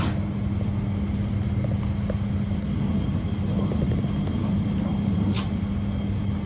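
A steady low mechanical hum, with two brief sharp clicks, one just after the start and one about two-thirds of the way in.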